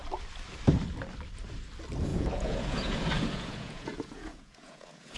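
A wooden canoe being paddled: two short knocks against the hull, then a swish of water from a paddle stroke about two seconds in, fading away near the end.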